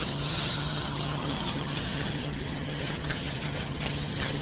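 Clear plastic wrapping crinkling and rustling as it is handled, over a steady low hum.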